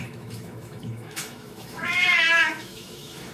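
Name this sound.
cat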